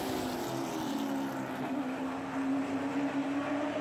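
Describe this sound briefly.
Several stock race cars' engines running at speed on a short oval.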